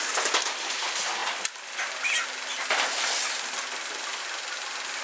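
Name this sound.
engine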